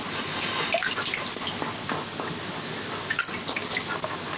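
A few faint, scattered drips and small splashes of water trickled from a hand onto a hedgehog's back in shallow bathwater.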